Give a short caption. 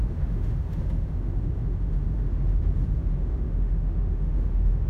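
Car heard from inside the cabin while driving at low speed: a steady low rumble of engine and road noise, with a few faint clicks.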